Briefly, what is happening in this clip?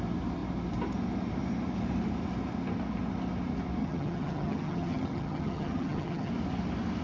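A JCB 3DX backhoe loader's diesel engine runs steadily while the backhoe arm digs and dumps soil.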